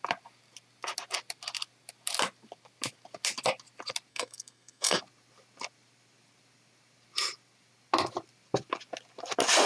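A cardboard trading-card box being opened by hand: a scatter of sharp cracks and clicks as the box is worked at, then near the end a longer scraping rustle as the lid comes off.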